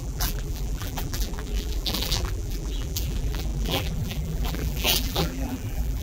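A seed packet being handled in the hands, rustling and crinkling in a string of short, irregular crackles.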